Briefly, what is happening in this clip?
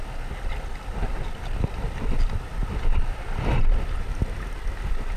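Shallow river water splashing and lapping, with wind rumbling on the microphone. A few sharp knocks cut through.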